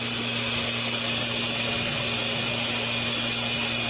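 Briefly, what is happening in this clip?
Electric vacuum pump of a portable goat milking machine running with a steady hum, drawing suction through the teat cups as they are fitted to the udder.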